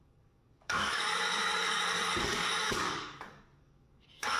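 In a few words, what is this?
engine starter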